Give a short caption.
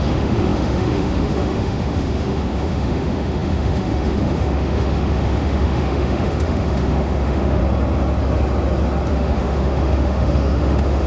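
Malkit combine harvester working through standing paddy, its diesel engine and threshing machinery running with a steady hum and rattle.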